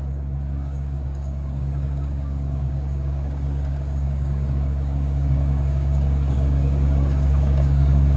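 Miniature park train running along its track: a steady low drone from the locomotive, slowly growing louder.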